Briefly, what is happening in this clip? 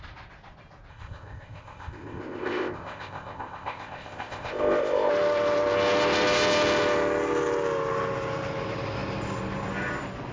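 Chime steam whistle of 2-8-2 Mikado steam locomotive #4960.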